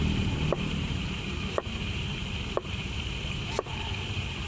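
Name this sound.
knife chopping, frying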